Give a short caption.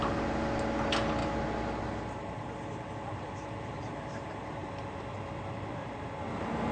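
Heavy diesel engine of a MAN Kat military truck running steadily at idle to power its hydraulic loading crane, with a steady low hum.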